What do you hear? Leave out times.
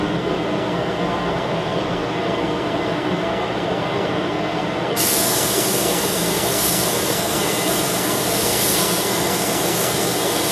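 Compressed-air paint spray gun spraying catalyzed boat paint.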